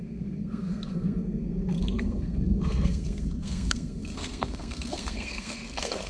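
A hooked largemouth bass splashing at the water's surface close to the bank as it is reeled in, with a run of sharp splashes from about one and a half seconds in, over a steady low rumble.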